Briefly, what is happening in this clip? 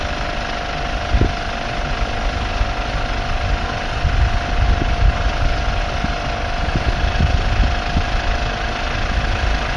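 Twin 12V air compressors running steadily with an even drone, pumping up a Karsten 350 inflatable tent's air beams.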